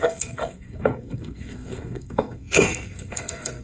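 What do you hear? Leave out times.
Metal clinks and knocks of a wrench on the bolts of a timing belt tensioner as it is worked loose by hand.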